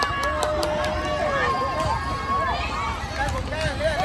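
Many children's voices shouting and calling out at once over crowd chatter, with a couple of long drawn-out shouts in the first two seconds.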